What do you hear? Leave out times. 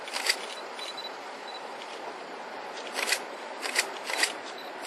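Sharp clicks at irregular intervals, more and more often as time goes on, over a steady rushing sound.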